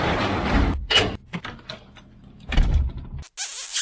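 Metal sectional garage door rolling down its tracks with a steady rumble that stops about a second in, followed by a few knocks and a loud thud near three seconds as it closes.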